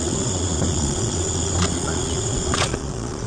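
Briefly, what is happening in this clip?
Night insects chirring steadily in several high, continuous tones, with a low rumble underneath and a few faint clicks.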